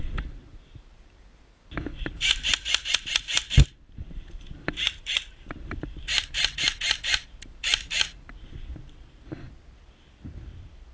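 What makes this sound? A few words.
airsoft gun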